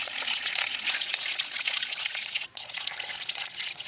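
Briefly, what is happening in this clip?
A steady stream of water poured onto climbing perch in a shallow clay dish, splashing over the fish as they are rinsed.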